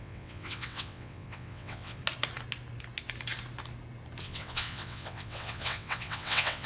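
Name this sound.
plastic bag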